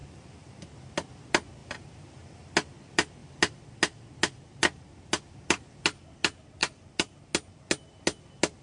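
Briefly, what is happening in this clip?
Claw hammer striking a flat metal piece laid across wooden stumps.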